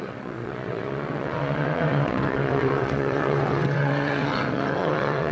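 Engines of several old saloon race cars running hard as they pass. The sound grows louder over the first two seconds, then holds steady.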